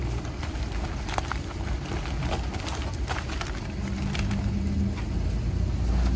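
Aluminium foil crinkling and crackling in short bursts as it is crimped around a pork butt and the wrapped roast is lifted. From about halfway a low steady hum comes in and grows louder toward the end.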